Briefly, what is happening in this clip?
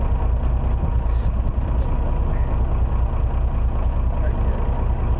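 Charter fishing boat's engine running steadily, a constant low rumble with the wash of wind and water over it.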